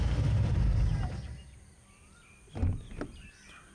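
An SUV's engine running with a low rumble that dies away about one and a half seconds in, after which birds chirp and two short knocks sound about a second apart.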